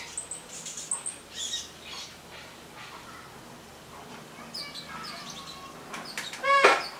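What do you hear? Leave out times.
Small birds chirping in scattered, quick, high notes.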